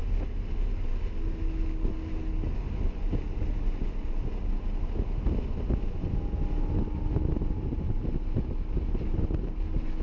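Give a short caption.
BMW E92 M3's 4.0-litre V8 with an aftermarket X-pipe exhaust, heard from inside the cabin at track speed: the engine note rises and falls in pitch as it is driven hard, over a heavy low rumble of road and wind noise.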